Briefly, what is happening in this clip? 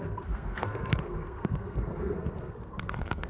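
Muffled swirling water, low and rumbling, with many short clicks and knocks scattered through it.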